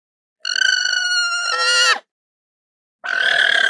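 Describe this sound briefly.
Five short, high, wavering calls separated by silences, from llamas.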